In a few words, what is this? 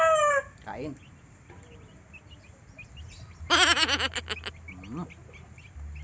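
chicken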